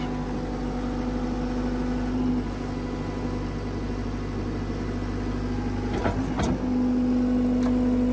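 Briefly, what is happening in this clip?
Gehl R260 skid-steer loader's diesel engine running steadily, with a strong hum that comes and goes in its note.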